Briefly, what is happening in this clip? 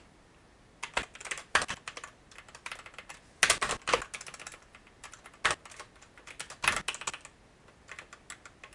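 Computer keyboard keys being typed in irregular bursts of clicks with short pauses between them.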